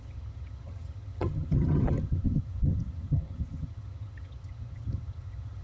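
A cluster of loud, dull thumps and knocks with rustling close to the microphone about a second in, then a few softer knocks near the end, over a low steady hum.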